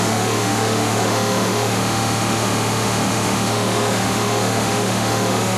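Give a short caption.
Supercharged V8 engine of an open drag boat running steadily at low speed.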